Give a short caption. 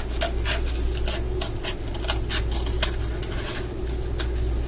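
Scissors snipping many small cuts into a cardboard paper-towel tube to shorten it and raise its pitch.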